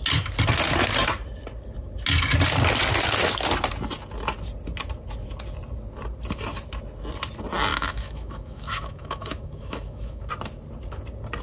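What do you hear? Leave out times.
Thin clear plastic bags crinkling and being torn open, a dense crackle for most of the time.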